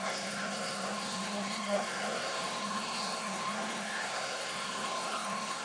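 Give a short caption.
Felder bandsaw with a 1¼-inch logging blade ripping a blue cedar log.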